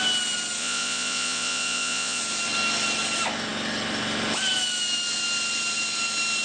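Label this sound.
air ratchet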